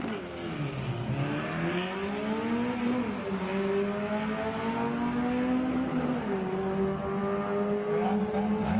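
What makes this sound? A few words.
car engine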